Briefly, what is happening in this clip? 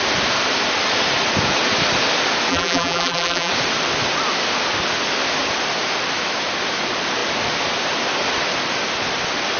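Heavy typhoon rain and wind: a steady, even rushing hiss of downpour.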